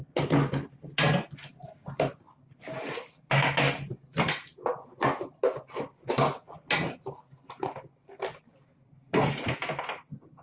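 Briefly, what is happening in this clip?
A sealed trading-card box being unwrapped and opened by hand: plastic wrapping crinkles and cardboard lids rustle, scrape and tap.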